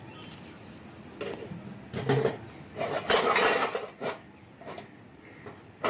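Dishes and cutlery clinking and clattering: a run of sharp knocks and rattles starting about a second in, busiest in the middle.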